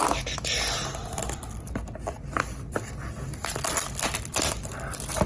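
Clear plastic shrink wrap being torn and peeled off a cardboard trading-card box by hand, crinkling and crackling in irregular bursts.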